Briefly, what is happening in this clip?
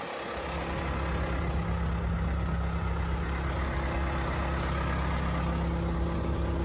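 John Deere 650G crawler dozer's diesel engine idling steadily.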